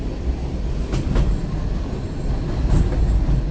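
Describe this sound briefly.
Narrow-gauge passenger carriage running along the track, heard from inside its open-sided car: a steady low rumble with a few sharp clicks scattered through it.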